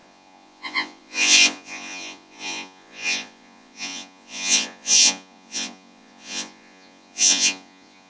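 A leveret (young hare) screaming in distress while a weasel holds and bites it: about a dozen short, high-pitched cries, one or two a second.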